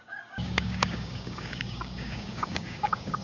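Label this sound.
chicken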